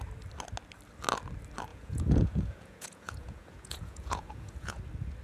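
A person biting and chewing something crunchy close to the microphone: a string of sharp, crisp cracks between chews, with one louder, deeper crunch a little over two seconds in.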